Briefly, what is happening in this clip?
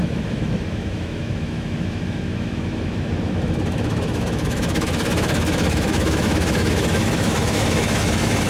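Automatic soft-touch car wash machinery heard from inside the car.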